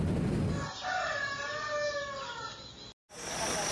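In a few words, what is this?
rooster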